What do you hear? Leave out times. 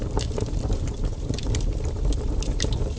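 Wood campfire crackling, with many irregular sharp pops and snaps over a steady low rumble of the burning fire.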